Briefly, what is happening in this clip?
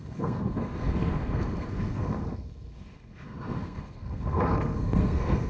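Snowboard riding through deep powder snow: the board rushes through the snow in surges as the rider turns, with wind buffeting the body-worn camera's microphone.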